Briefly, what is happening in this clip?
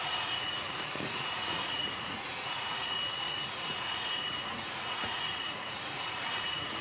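Electric hand mixer running, its twin beaters whisking a spiced, creamed cookie batter in a plastic bowl.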